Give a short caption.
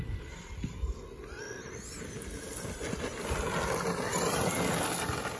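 ECX Amp radio-controlled electric truck driving across grass.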